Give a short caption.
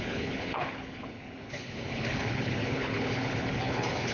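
Steady hum of running factory machinery in a wood-products plant, with scattered sharp knocks and clatters.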